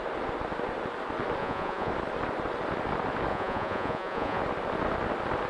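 Tek-Sumo RC plane in flight, heard from its onboard camera: a steady rush of wind over the microphone with a faint, even motor tone underneath, growing slightly louder near the end.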